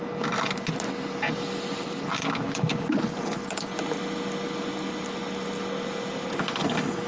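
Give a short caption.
Scattered light clicks and taps of wires, a small circuit board and a gas soldering iron being handled during soldering.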